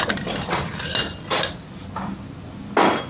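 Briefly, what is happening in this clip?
Metal hand tools and parts clinking and clanking in short, irregular strikes, a dozen or so.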